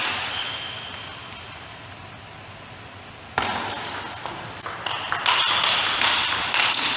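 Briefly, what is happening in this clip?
Table tennis ball clicking back and forth in fast rallies, each hit off a racket or the table a sharp tap with a short high ring. There are four rallies, with short quiet gaps between them.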